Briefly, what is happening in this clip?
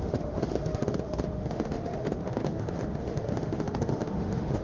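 Massed fireworks and firecrackers going off in a dense, continuous crackle of countless short cracks, over the steady roar and chanting of a packed football stadium crowd.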